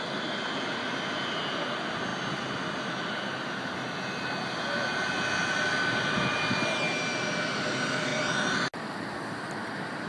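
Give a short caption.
Boeing 757-200's jet engines running at taxi power: a steady rush of engine noise with a held whine and higher tones that slowly fall.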